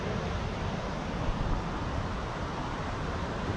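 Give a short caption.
Mountain stream rushing: a steady noise of fast-flowing water.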